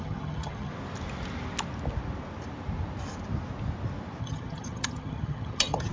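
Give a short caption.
A metal ladle and ceramic bowls clinking and knocking against a steel pot as rice congee is served out.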